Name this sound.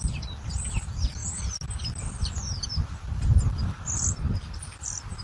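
songbird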